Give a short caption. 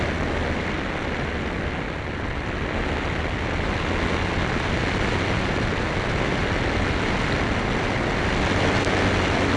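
Radio-controlled model Cessna's motor and propeller droning under a heavy rush of wind, heard from a camera mounted on the plane itself.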